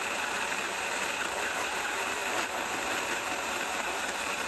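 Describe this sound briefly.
Ryobi P5452 18-volt cordless 8-inch mini chainsaw cutting through a small sweet gum trunk: a steady electric motor whine mixed with the chain chewing through wood.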